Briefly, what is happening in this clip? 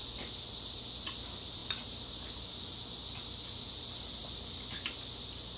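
Eating sounds: scattered light clicks of metal chopsticks against a ceramic rice bowl, with chewing, over a steady background hiss.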